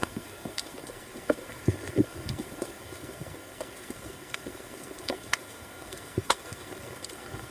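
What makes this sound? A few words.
clicks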